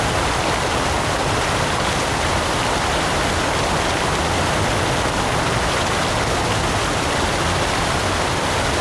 in the Park, on the edge of the lake
Zoom H2n MS+XY
Tainan City, Taiwan, 18 February